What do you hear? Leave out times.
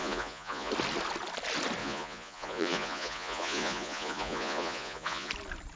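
Water sloshing and swishing in uneven surges as a person wades through a shallow pond and handles a wet cast net.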